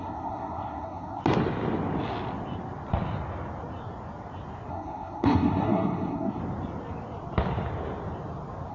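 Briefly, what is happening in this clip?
Aerial firework shells bursting.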